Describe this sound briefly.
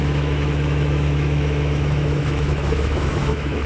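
Vikhr-25 two-stroke outboard motor running steadily at speed on an aluminium Kazanka boat, over a rush of wind and water.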